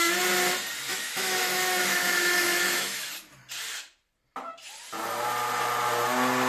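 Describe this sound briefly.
Cordless drill boring into ceramic wall tile.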